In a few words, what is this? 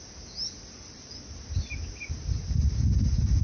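nestling birds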